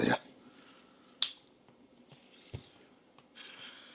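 A single sharp click about one and a half seconds in, then a soft low thump about a second later, over quiet room tone in a small room.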